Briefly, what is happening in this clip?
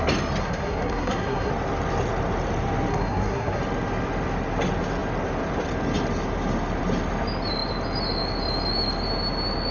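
Soo Line diesel locomotive running light through a rail yard, its engine droning steadily.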